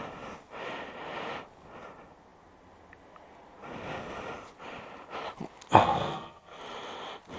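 A person breathing close to the microphone in irregular, noisy breaths, with one sharp knock about five and a half seconds in.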